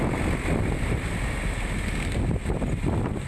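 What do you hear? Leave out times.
A truck running down the road, its engine and road noise heard from its open cargo bed.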